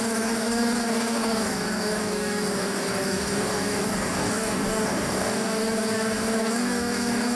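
Quadcopter's electric motors and propellers whining, picked up by its onboard camera: a steady pitched hum that drops about one and a half seconds in and climbs again near the end as the throttle changes.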